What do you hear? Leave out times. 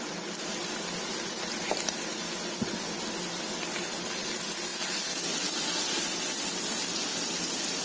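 Seal meat and vegetables sizzling in a hot cast-iron skillet, with a few light chopstick taps.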